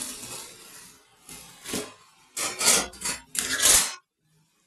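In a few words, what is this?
plastic wrap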